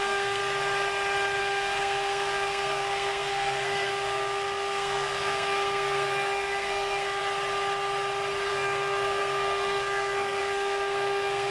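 CNC router spindle running at a steady pitch as it cuts a plywood boat panel: a constant high-pitched whine over a dense hiss.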